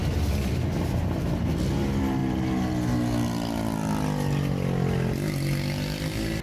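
A motor vehicle engine passing on the road over steady traffic rumble, its note rising and then falling over a few seconds.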